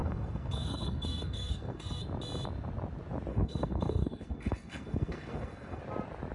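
Vehicle horn beeping in short, high-pitched bursts, five quick beeps and then two more a second later, over the steady rumble of road and wind noise from moving traffic.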